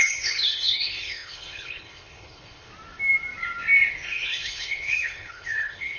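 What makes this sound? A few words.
bird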